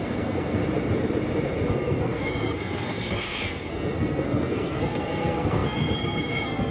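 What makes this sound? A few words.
electric train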